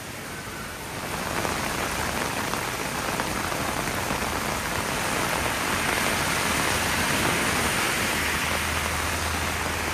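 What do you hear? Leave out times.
Heavy downpour: a dense, even hiss of rain.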